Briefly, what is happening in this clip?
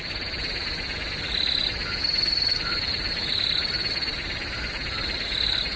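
Night chorus of calling insects and frogs.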